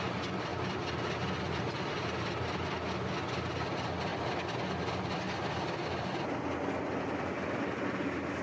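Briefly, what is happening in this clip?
Borewell drilling rig running: a loud, steady mechanical clatter and rumble.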